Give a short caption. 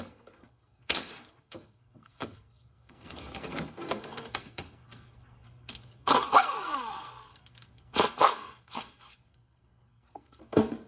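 Mallet striking the rusty aluminium tail housing of a Subaru 4EAT automatic transmission to break it free of its corroded dowel pins.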